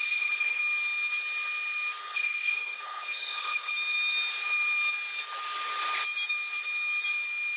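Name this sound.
CNC router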